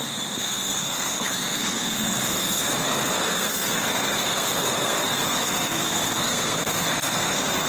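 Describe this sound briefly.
Insects trilling steadily in high continuous tones.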